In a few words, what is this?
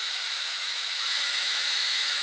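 power drill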